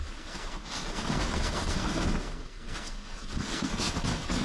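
Sleeping bag fabric rustling in a run of irregular scrunches as it is stuffed by hand into a compression sack.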